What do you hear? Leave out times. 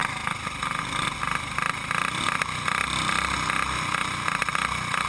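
Stock Briggs & Stratton go-kart engine at racing speed, heard close up on the kart, its note rising and falling as the throttle comes on and off through the turns.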